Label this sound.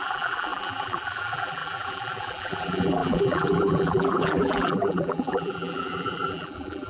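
scuba bubbles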